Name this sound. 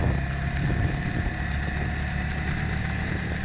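motorcycle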